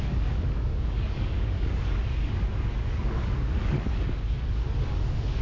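Steady wind buffeting the microphone over the rush of open water, aboard a Staten Island Ferry under way.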